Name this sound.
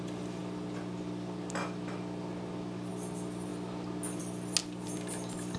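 frame parts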